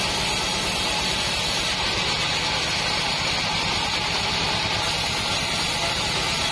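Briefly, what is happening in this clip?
Assembled bandsaw mill running steadily, its band blade sawing through a plank of salam wood.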